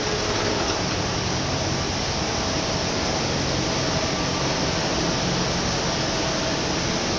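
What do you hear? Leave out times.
Tissue paper making machinery running steadily: a loud, even mechanical noise with faint high tones that come and go.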